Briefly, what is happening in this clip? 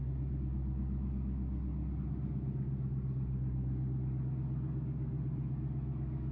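Straight-piped Dodge Challenger Scat Pack's 392 (6.4-litre) HEMI V8 exhaust running steadily with a deep, loud drone.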